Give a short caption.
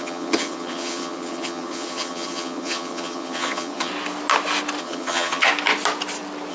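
Bare hands mixing and squeezing sticky tamarind pulp with sugar in a plastic bowl.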